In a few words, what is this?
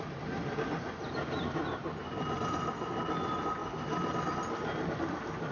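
train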